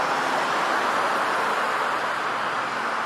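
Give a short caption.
Mercedes-Benz city bus running close by and pulling away, a steady rush of engine and tyre noise with street traffic, easing off a little as it moves off.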